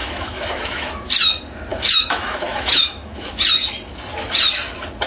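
Spoon stirring a mixture around a ceramic bowl, scraping the bowl in a steady rhythm of short squeaky strokes, about one every three-quarters of a second, to dissolve the gravy ingredients.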